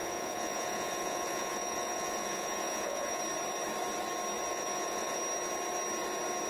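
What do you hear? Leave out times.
Electric air-mattress pump switching on with a click.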